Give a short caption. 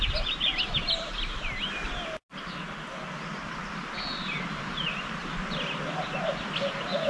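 Wild songbirds chirping and singing faintly: many quick, high chirps and trills, with a few lower warbling phrases.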